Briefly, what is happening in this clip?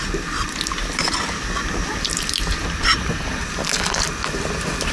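Broth pouring in a thin stream from a small bowl into a pot of squid sour soup, a soft trickle, with scattered light clicks and taps of the ladle and bowl.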